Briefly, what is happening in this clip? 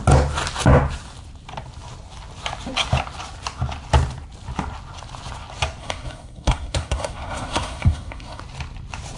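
Hard plastic clicking, snapping and rustling as a folded DJI Mini 4 Pro drone is handled with latex gloves, its propeller storage cover unclipped and its arms and propellers swung open.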